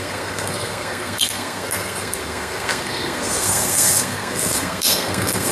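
Eating and food-handling sounds: wet squishing as rice noodles are pressed into papaya salad by hand, with a few sharp clicks and clinks from plate and spoon. A crackly rustle comes about three and a half seconds in, and the loudest click comes near the end.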